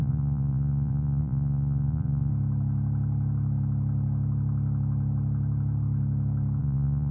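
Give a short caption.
BMW G82 M4's twin-turbo S58 inline-six cold-starting through its stock exhaust with the valves open: a brief crank.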